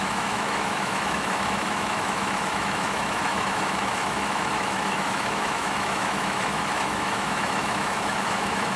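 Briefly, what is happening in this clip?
Yuri Kogen Railway YR-1500 diesel railcars running at the platform with a steady engine note.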